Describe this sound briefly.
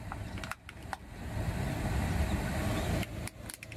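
A car tyre rolling slowly over a small green toy on asphalt, with a low rumble from the car under sharp cracks and crunches as the toy is crushed.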